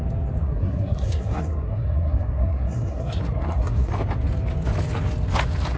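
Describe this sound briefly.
Low, steady outdoor rumble with faint bird chirps.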